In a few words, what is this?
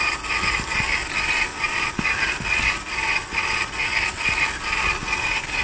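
RC car motor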